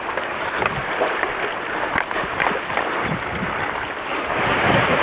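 Steady wash of wind and sea water around concrete breakwater tetrapods, with two sharp clicks a little over two seconds in.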